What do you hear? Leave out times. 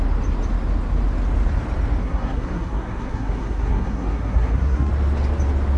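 Car driving through city traffic: a steady low rumble of engine and tyres on the road, swelling and easing slightly as it goes.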